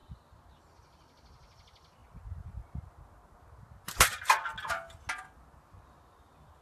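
A single air rifle shot, a sharp crack about three and a half seconds in, followed within a second by several metallic clanks and ringing, typical of a struck tin can tumbling.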